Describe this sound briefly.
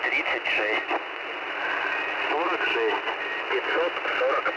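Russian voice message from the military radio station 'The Squeaky Wheel' (Al'fa-45), received on shortwave: a voice reading out a call sign and number groups, narrow and tinny, under a steady hiss of radio static.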